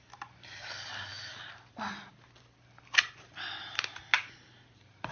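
Shell of a huge oyster scraping and clicking as it is handled and pried open by hand: a few short rough scrapes and several sharp clicks.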